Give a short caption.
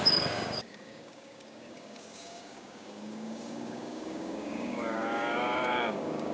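A vehicle engine running and building up as the vehicle drives along a road, heard from on board.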